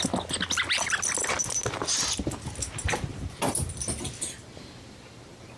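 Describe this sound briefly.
Small dog playing with a toy close to the microphone: a sharp click.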